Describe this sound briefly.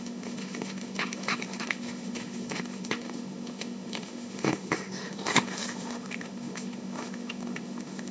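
A long-haired cat eating wet food from a plate: quick, irregular chewing clicks one after another, over a steady low hum.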